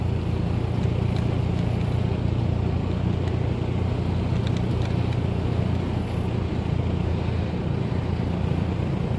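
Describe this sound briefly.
Scattered small clicks and taps of hands working an inline fuse holder and battery wiring, over a steady low hum.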